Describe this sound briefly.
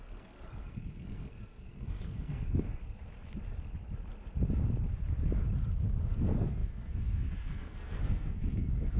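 Wind buffeting the microphone of a camera riding along on a mountain bike over a dirt track, with the tyres running on loose dirt.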